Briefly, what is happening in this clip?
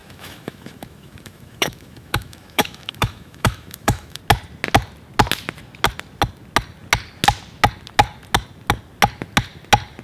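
Carving axe hewing a piece of oak braced on a chopping log.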